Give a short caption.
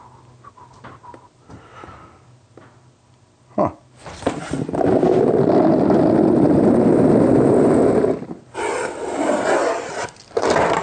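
Foam core board and masking tape being worked on a workbench.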